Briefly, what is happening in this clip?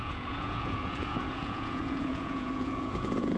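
Dirt bike engine running at low trail speed, its revs rising and falling in short bursts as the throttle is worked, with scattered clicks and knocks.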